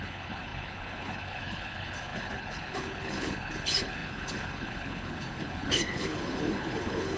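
A small diesel railcar rolls slowly past with its engine running, its wheels clacking sharply over rail joints twice, about 3.5 and 5.5 seconds in.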